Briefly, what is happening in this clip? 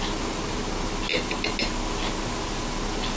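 Kitchen knife blade clinking against a ceramic plate as it cuts through a soft chocolate cheesecake and pushes the slice aside.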